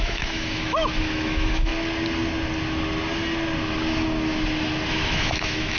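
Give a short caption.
Yamaha WaveRunner jet ski engine running at steady high revs while the craft crosses choppy water, with constant spray and wind hiss and several sharp slaps of the hull on the waves.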